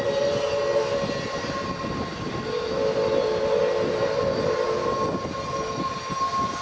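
Canadian Pacific 4-6-2 steam locomotive No. 2317 moving slowly around a curve, with sustained steady high tones sounding over its running; the lower tone drops out for a couple of seconds about a second in and then returns.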